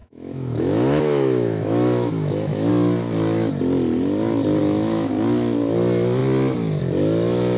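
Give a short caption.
Dirt bike engines revving hard, rising and falling over and over as the bikes claw up a steep rutted trail.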